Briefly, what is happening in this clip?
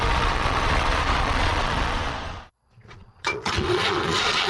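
1949 Chevrolet 3800 truck's 235 cubic-inch inline-six idling steadily.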